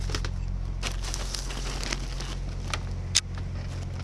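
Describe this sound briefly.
Steady low mechanical hum.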